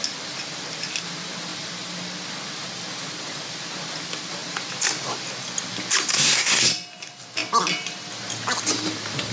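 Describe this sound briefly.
Scattered clinks and knocks of hand tools and bolt hardware being handled on a steel magnet housing.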